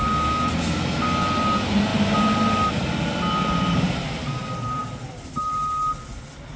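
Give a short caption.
Svetruck 1260-30 heavy diesel forklift manoeuvring.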